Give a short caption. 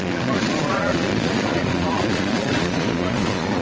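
A fishing boat's inboard engine running steadily while the boat is under way, heard from inside the wheelhouse, with the wash of the sea along the hull.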